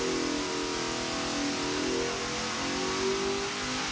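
451 cubic inch Dart-block Ford Windsor V8 running at high rpm, around 5,300 rpm, under load on an engine dynamometer. The engine note holds steady, wavering slightly in pitch.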